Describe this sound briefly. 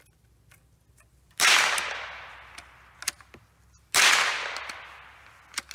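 Rifle shots on an outdoor range: five loud reports, each trailing off in a long echo, with several fainter sharp cracks in between. Among them is an 1866 Chassepot needle-fire rifle firing handmade paper cartridges; the other shots come from other shooters' guns.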